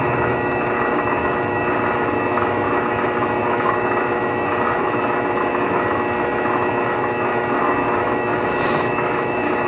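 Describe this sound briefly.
Grizzly G0768 lathe running steadily, its motor giving a constant whine made of several steady tones.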